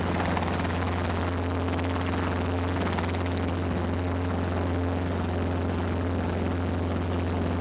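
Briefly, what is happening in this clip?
Robinson R22 Beta II helicopter, its four-cylinder Lycoming piston engine and two-blade main rotor running steadily at takeoff power as it lifts off and climbs, heard from inside the cabin as a loud, steady low drone.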